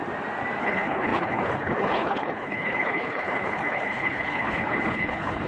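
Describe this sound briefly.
Delta Boeing 767's jet engines on final approach.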